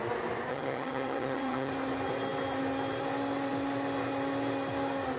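Countertop electric blender running at a steady speed, its motor humming as it blends a juice mixture; the pitch dips briefly near the end.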